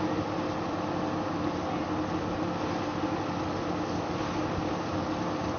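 A steady mechanical drone with a constant hum, unchanging throughout.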